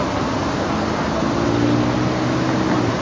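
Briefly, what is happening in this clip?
Steady roadside traffic noise.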